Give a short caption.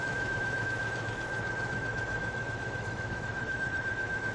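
Steady drone of coal-handling plant machinery with a constant high-pitched whine over a low hum.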